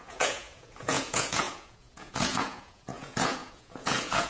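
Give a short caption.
Amazon cardboard mailer box being opened by hand: cardboard rustling and scraping in short repeated bursts as the flaps are worked open and the inner box is slid out.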